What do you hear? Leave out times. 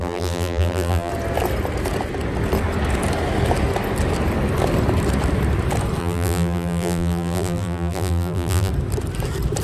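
Outdoor street ambience.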